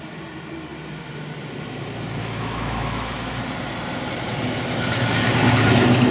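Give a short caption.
Road traffic: vehicles passing one after another.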